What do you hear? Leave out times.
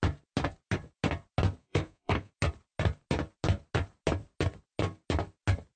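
Fast footsteps on hollow metal.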